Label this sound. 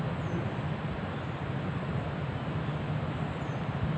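outdoor ambience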